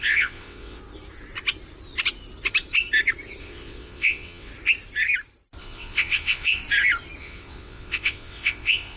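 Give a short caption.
Red-vented bulbuls calling: short, sharp chirping notes repeated in quick clusters.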